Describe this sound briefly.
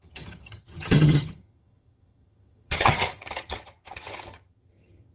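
Stainless steel cutlery clattering and clinking as handfuls of spoons, forks and knives are lifted from dishwasher cutlery baskets and dropped into a plastic drawer organiser tray. It comes in irregular bursts with short pauses between them.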